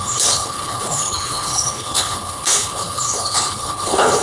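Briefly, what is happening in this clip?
Scattered sharp metallic clicks and knocks of hand work on the carburetor's 10 mm mounting nut on a Honda Recon 250 ATV engine.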